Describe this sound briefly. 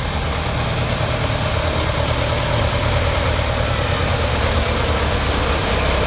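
Several vintage tractor engines running at low speed, getting steadily louder as the tractors approach and drive through a shallow ford.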